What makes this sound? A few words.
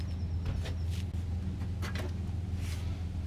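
smoker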